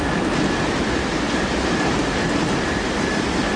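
Steady, loud rumble and rushing noise of a moving vehicle, with a faint steady high whine above it.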